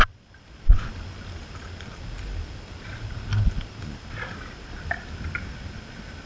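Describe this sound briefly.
Muffled underwater sound heard through a camera's waterproof housing.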